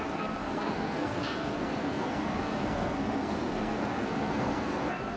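Steady, dense background din of a dog-show hall with no speech, with a few faint short high squeaks near the start and again near the end.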